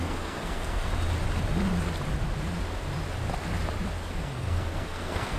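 Boat outboard motors running, their pitch wavering up and down, over the rush of churning, choppy water.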